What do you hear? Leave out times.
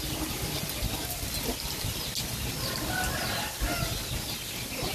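Chickens clucking faintly in short scattered calls.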